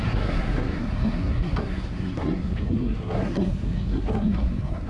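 Wind rumbling on the microphone on an open boat, with small scattered knocks and taps.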